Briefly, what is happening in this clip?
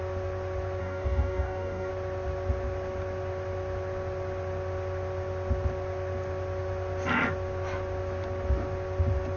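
Steady electrical hum made of several fixed pitches over a low drone.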